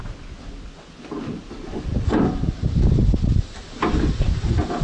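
Knocks and rattles of the plastic engine hood of an MTD ride-on mower being worked by hand to get it open, with one sharper click a little over two seconds in.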